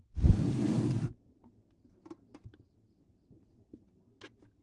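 Handling noise from a phone camera resting on a wooden surface: a loud rustling rub against the microphone for about a second, then scattered light taps and clicks as fingers touch and shift the phone.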